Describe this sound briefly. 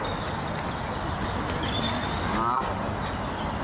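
Waterfowl on a lake calling: short runs of harsh, pitched calls come several times.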